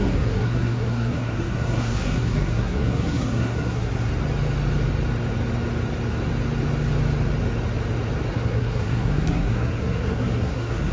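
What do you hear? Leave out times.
Inside a NovaBus LFS CNG city bus with a Cummins L9N natural-gas engine.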